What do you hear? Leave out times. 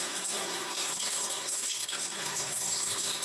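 Hand wrench working the rear axle nut of a Honda SH300 scooter: quick metallic clicks, clinks and scrapes of steel on steel over a steady hum.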